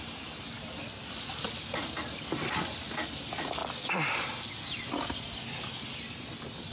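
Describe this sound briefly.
Elephants eating hand-fed pumpkins: scattered cracks and crunches over a steady low hiss.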